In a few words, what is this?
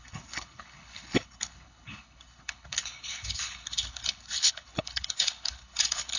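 paper money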